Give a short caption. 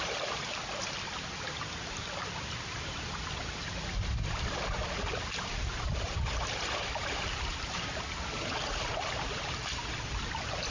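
Shallow river water sloshing and splashing as an Asian elephant wades slowly through it, over a steady low rumble.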